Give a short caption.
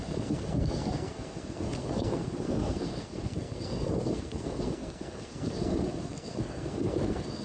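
Wind buffeting the microphone in uneven low gusts.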